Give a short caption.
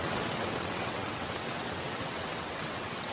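Steady rush of flowing water, with no breaks or strikes.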